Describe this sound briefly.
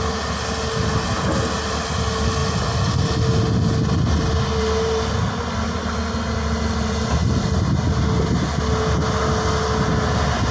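Hyundai crawler excavator's diesel engine running steadily while it digs mud, with a steady whine that keeps cutting in and out.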